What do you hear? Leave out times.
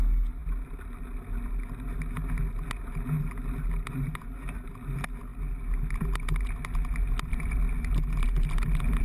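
Ride noise on a handlebar-mounted GoPro HD HERO2 as a mountain bike rolls over rough grass: a heavy low rumble of wind and vibration with many small knocks and rattles from bumps.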